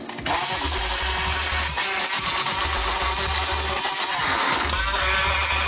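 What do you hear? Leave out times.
Cordless Milwaukee reciprocating saw cutting through a riding mower's sheet-metal fender, the blade chattering steadily against the metal.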